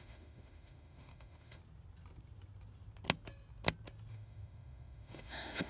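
Two sharp clicks about half a second apart, a little past halfway, from a car's floor-mounted headlight dimmer switch being pressed by hand to change the beams. There is some rustling of handling near the end over a low steady hum.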